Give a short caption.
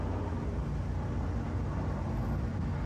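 Jet airliner flying low overhead, its engines a steady noise throughout.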